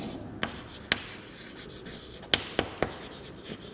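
Chalk writing on a blackboard: a faint scratching broken by about five sharp taps as the chalk strikes the board.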